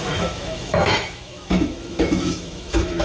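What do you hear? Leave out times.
Dishes and utensils clattering at a kitchen sink: a string of separate knocks and clinks, about six.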